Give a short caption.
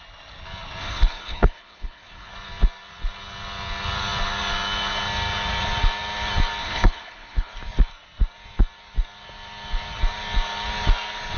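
Piaggio Ciao moped with Polini parts, its small two-stroke single-cylinder engine running under way, with frequent sharp knocks and thumps from jolts over the rough dirt track.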